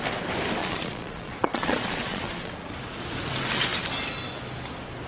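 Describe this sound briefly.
Street-food stall clatter in a busy market: steady background noise that swells and fades.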